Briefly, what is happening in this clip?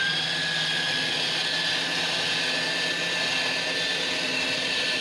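Motorhome's powered levelling jacks retracting.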